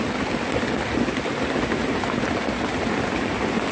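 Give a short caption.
Steady rain pattering, with many scattered single drops ticking sharply.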